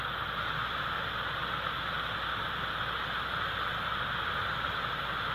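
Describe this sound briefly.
A steady, unchanging hiss with no separate sounds in it.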